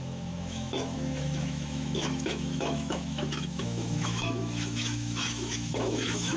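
Metal spoon stirring and scraping a thick masala paste frying in oil in a metal pot, with the paste sizzling. A sharp knock of the spoon about a second in, then a run of short scrapes.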